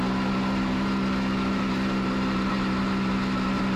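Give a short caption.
A 1989 Kawasaki B1's two-stroke engine pulling the motorcycle along under way, heard from the rider's seat.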